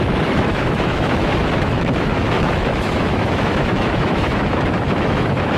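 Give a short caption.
Loud, steady rush of wind on the microphone mixed with the running noise of a moving passenger train's coach wheels on the track.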